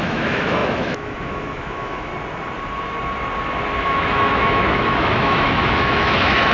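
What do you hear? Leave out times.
Airbus A380 jet engines running loudly and steadily, with a whine running through the noise.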